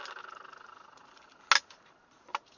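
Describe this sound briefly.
Metal parts of an angle grinder being taken apart by hand and set down on a wooden table: irregular clicks, clinks and clatters.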